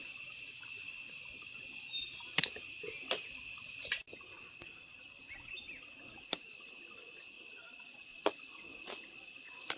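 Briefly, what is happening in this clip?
Steady chorus of insects with a constant high drone, broken by scattered sharp clicks and snaps as figs are picked off a tree trunk by hand.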